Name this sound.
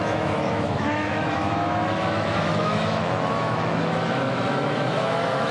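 race car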